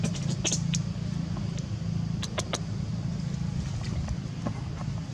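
A steady low mechanical hum, like an engine running, with scattered short clicks, a few of them close together about halfway through.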